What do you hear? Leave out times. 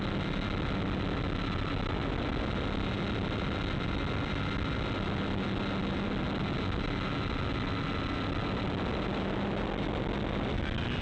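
Model airplane's motor and propeller running in flight, picked up by an onboard camera: a very loud steady drone mixed with wind rushing over the microphone. Its pitch drifts up and down a little through the flight.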